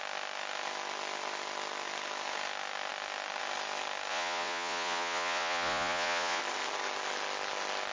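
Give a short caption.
Electric motor and propeller of an FPV model plane running steadily under power, heard through the onboard camera as a steady whine of several tones over rushing air noise.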